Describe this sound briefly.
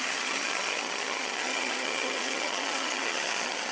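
Dyson DC25 Ball upright vacuum cleaner running steadily while pushed back and forth over carpet, a constant whirring motor noise.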